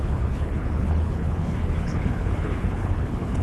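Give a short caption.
Outdoor city ambience: a steady low rumble of distant traffic, with no sudden sounds standing out.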